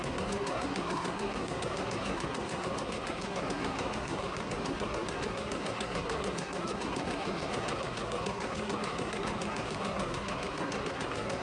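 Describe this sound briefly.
Forklift engine idling steadily, with a fast even beat that holds unchanged throughout.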